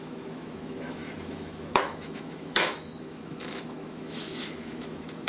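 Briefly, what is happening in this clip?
Kitchenware clattering: a bowl and plates knocking against a metal cooking pot and the table in several separate sharp knocks.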